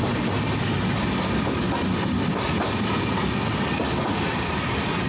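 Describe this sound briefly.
Howrah–New Delhi Rajdhani Express coaches passing close by at full speed.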